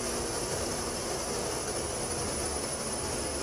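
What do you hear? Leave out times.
Steady jet engine noise: a dense, even rush with a high, steady whine on top.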